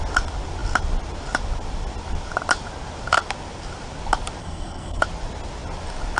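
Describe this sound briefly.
Knife whittling a wooden spatula blank.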